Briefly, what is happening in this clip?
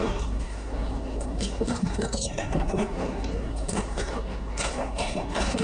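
Cleaver cutting down through fish cake and toasted laver onto a wooden cutting board: irregular knocks and clicks of the blade against the board.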